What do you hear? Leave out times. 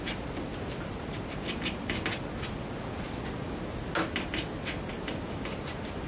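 Watercolour brush tapping and dabbing on rough paper: faint soft taps in short clusters.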